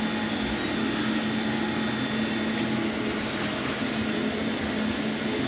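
Steady background hum, like that of a fan or air-conditioning unit. About three and a half seconds in there is one faint click as the small diecast model's hinged engine cover is handled.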